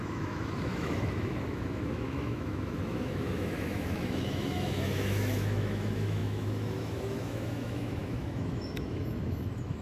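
Street traffic: a car engine hum as a car drives past, loudest about halfway through, over general town street noise.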